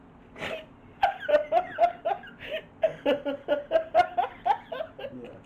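A woman laughing hard: a short outburst about half a second in, then a long run of rapid, high-pitched ha-ha bursts, about four a second, tailing off near the end.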